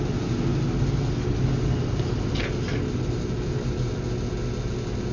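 Steady low machine hum from the repair bench, with a brief faint hiss about two and a half seconds in.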